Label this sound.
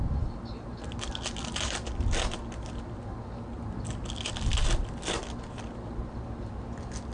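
foil wrapper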